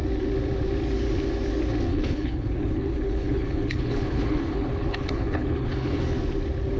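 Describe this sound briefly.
Wind buffeting the microphone of a bike-mounted action camera while riding, mixed with tyre rumble, a loud steady low rushing.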